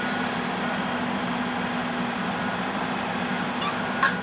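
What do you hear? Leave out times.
Steady drone of heavy engines running, a low hum over a wash of mechanical noise, with a few brief knocks.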